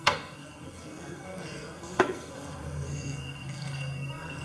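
A metal ladle clinking sharply against the serving dishes twice, about two seconds apart, as chicken nihari curry is ladled from a steel pot onto a plate. A low steady hum comes in about three seconds in.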